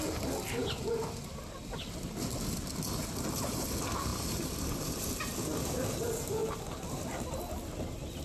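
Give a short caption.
A flock of free-range chickens clucking and calling, many short calls overlapping.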